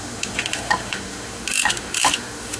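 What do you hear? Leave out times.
Scattered light metallic clicks and clinks as a small-engine electric starter and a loose socket are handled and turned during reassembly, over a steady background hum.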